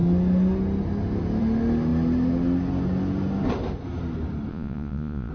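Toyota Supra's sequentially turbocharged 2JZ-GTE inline-six under full load on a chassis dyno, heard from inside the car, its note rising with the revs. About three and a half seconds in there is a sharp crack, after which the engine note falls and is quieter. The car is pulling on only partial boost because some of its sequential-turbo actuators are not working.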